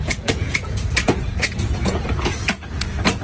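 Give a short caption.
A long knife striking a wooden log chopping block while a diamond trevally is cut up: a string of irregular sharp knocks over a steady low background hum.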